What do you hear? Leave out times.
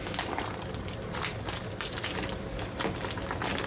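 Clear water-based slime full of Orbeez water beads being squeezed and stretched by hand: irregular wet, sticky clicks and pops.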